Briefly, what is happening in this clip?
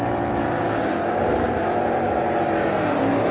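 Drag-racing engines idling.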